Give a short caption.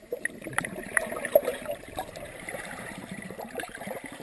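Muffled underwater sloshing and bubbling from a swimmer's strokes and kicks, heard with the microphone under water.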